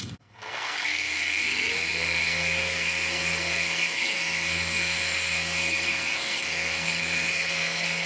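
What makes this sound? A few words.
orbital sander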